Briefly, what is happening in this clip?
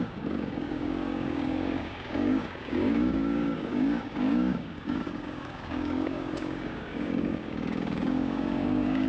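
Off-road vehicle engine being ridden hard, its revs climbing and dropping over and over as the throttle is opened and shut, with a few quick falls in pitch.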